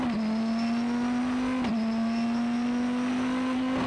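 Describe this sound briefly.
Chrysler Viper GTS-R's 8.0-litre V10 race engine, heard from inside the cabin, pulling hard. Its pitch climbs through a run of quick upshifts.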